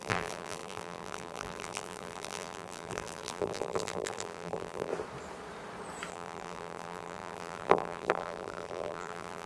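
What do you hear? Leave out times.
A steady low hum with a few knocks and rustles over it.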